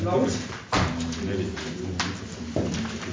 Choire practice in school, Tartu, Estonia
choire, talk, footsteps
Tartu maakond, Eesti, European Union